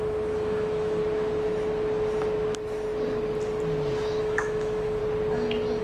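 A steady hum at a single pitch, held throughout over low room noise, with a faint click about two and a half seconds in.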